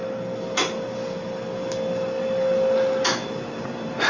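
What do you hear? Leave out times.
1984 Casablanca Four Seasons ceiling fan with first-generation Inteli-touch control running slowly on speed two, giving a steady hum, with a few light clicks scattered through it.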